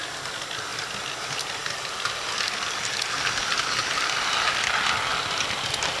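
Model steam locomotive and coaches running on a model railway, a faint rattle of wheels on track with scattered clicks, growing louder as the train passes closest, about three and a half to four and a half seconds in.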